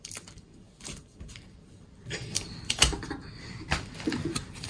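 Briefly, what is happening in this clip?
Fingernails picking and scratching at clear tape on a small cardboard mailer, with irregular small clicks, scrapes and rustles as the cardboard is turned in the hands.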